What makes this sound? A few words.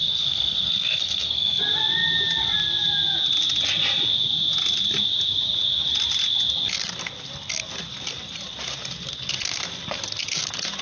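insect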